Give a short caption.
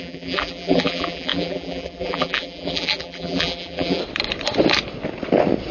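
Footsteps crunching in dry, frozen snow, an irregular run of crunches, heard muffled through a GoPro's internal microphone inside its housing.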